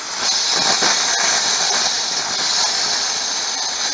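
Plasma cutter with an IPT-60 torch cutting through hardened steel bed-frame angle iron: a steady, loud hiss of the air-driven arc that starts a moment in.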